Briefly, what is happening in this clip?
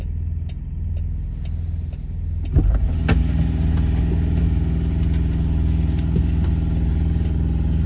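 Truck engine idling, heard from inside the cab.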